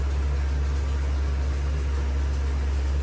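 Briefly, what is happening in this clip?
Electric hair clipper running close to the microphone while cutting hair, a loud, steady low buzz.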